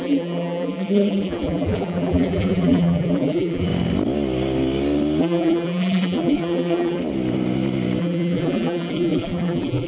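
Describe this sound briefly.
2008 Honda CRF250R's single-cylinder four-stroke engine under hard riding, its pitch repeatedly climbing as the throttle is opened and dropping away as it shuts or shifts, cycle after cycle.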